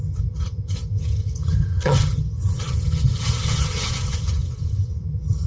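Thin plastic bag crinkling and rustling as gloved hands handle it. A single sharp knock comes about two seconds in.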